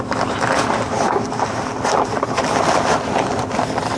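Fabric lunch bag rustling and rubbing as a bento box is pushed down inside it, with a few faint scattered knocks.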